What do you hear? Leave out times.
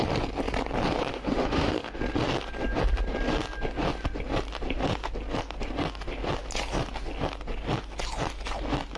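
Close-miked biting and chewing of frost-coated frozen jelly pieces.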